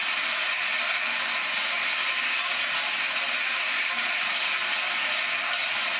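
Steady, unbroken crowd din in an indoor basketball hall, an even wash of many voices and hall noise with no single sound standing out.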